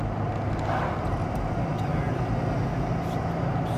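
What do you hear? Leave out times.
Car engine heard from inside the cabin as the car accelerates from walking pace.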